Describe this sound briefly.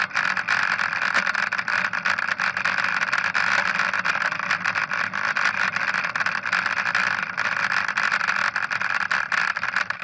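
Steady rushing noise of a bicycle ride picked up by a handlebar-mounted camera: wind and road vibration on the microphone.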